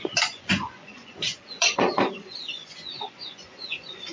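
Chickens clucking: several short clucks spread through the few seconds, with faint high chirping in between.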